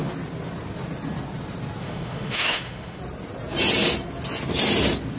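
Steel spoon scraping in short rasping strokes: one brief scrape about two and a half seconds in, then three louder ones close together near the end.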